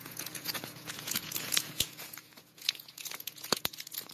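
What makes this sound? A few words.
gum wrapper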